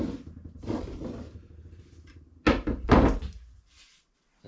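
Unfinished wooden axe handles knocking and clattering on a wooden bench as they are picked up and laid against one another. There are two loud knocks close together about three seconds in.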